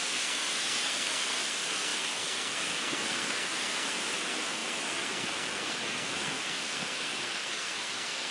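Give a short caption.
Ocean surf breaking on a beach, a steady wash of noise.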